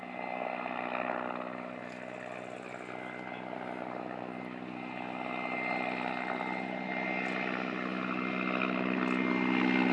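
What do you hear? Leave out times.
Mi-8 twin-turbine transport helicopter climbing out after takeoff and flying overhead.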